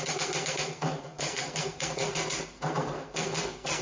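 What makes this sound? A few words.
typewriter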